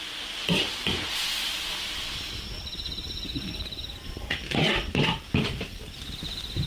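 Hot wok hissing as braised beef tendon and sweet potato is ladled out onto a metal serving tray, the hiss dying away after a couple of seconds. A metal ladle clinks and scrapes against the wok and tray, a few times near the start and in a quick cluster near the middle.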